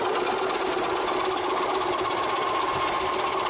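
Electric juicer-food processor motor running at full speed with its slicing disc cutting carrots, a loud, steady high-pitched whir with a constant hum.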